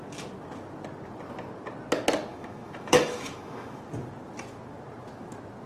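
A few scattered clicks and knocks of hands handling a small device, the loudest about three seconds in, over a steady faint hiss.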